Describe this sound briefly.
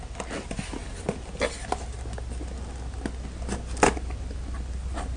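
Fingers working at a glued cardboard shipping box to pry it open.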